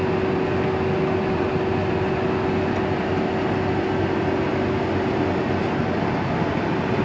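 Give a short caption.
Four-colour flexographic printing press running: a steady mechanical drone with a constant hum.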